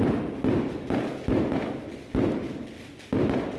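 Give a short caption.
Aerial fireworks going off in quick succession.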